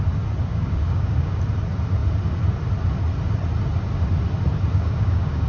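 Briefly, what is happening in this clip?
Steady low rumble with a fainter hiss: the ambient noise of a parked Airbus A320's cockpit before engine start.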